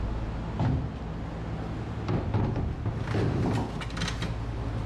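Butler Built aluminum racing seat knocking and scraping against the chassis tubing as it is worked down into a dirt late model's cockpit: a sharp knock about a second in, two more a little past two seconds, then a run of clatter. A steady low hum runs underneath.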